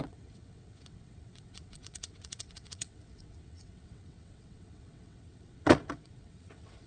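Small clicks and knocks from handling a Ronson Standard petrol lighter: a knock at the start, a quick run of light metallic clicks about two seconds in, and one louder knock about six seconds in.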